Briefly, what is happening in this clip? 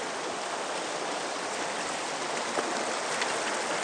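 Mountain stream rushing over stones: a steady rush of water that grows gradually louder.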